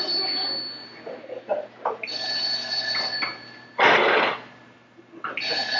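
Telephone ringing on stage in repeated rings about three seconds apart, each ring a steady high trill lasting roughly a second. There is a short, loud burst of noise about four seconds in.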